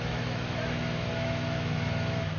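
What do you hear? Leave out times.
A motor engine running steadily, its pitch shifting a little now and then.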